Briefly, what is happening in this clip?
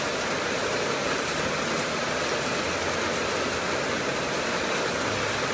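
Heavy rain falling steadily, with runoff pouring off the edge of an awning.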